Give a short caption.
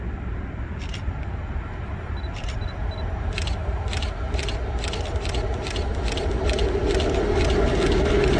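Freight train hauled by a ČD Cargo electric locomotive approaching and growing steadily louder.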